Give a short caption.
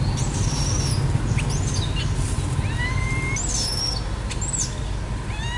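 Young macaque giving repeated short, arching whimpering coo calls, the begging cry of a young monkey wanting to nurse.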